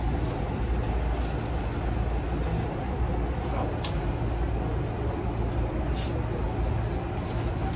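Interior sound of a JR East E233-0 series electric train, heard inside a motor car: a steady low hum and rumble, with a couple of faint clicks.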